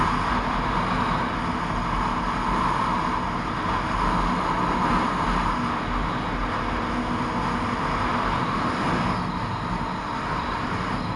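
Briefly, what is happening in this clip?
Motorcycle running at steady cruising speed, its engine a faint drone under strong wind and road noise on the bike-mounted microphone.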